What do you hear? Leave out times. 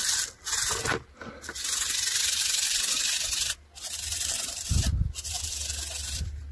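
A toothbrush scrubbing small toy parts in soapy water. The scrubbing comes in stretches of quick strokes broken by short pauses, with a few light knocks.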